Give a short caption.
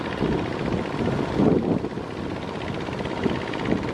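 Kubota RT140 single-cylinder diesel on a two-wheel walking tractor running steadily under load as it drags a cultivator through flooded paddy mud, with the mud and water churning.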